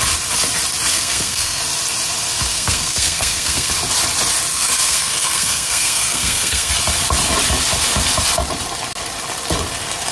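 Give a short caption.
Minced chicken breast frying in oil with garlic and chili in a nonstick frying pan, sizzling steadily while a spatula stirs and breaks it up, with many small scrapes and taps against the pan.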